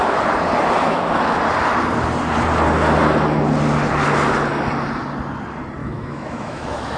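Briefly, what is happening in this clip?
FedEx Boeing 767-300F freighter's twin jet engines at takeoff power as it lifts off and climbs out: a jet roar that swells and dips in waves.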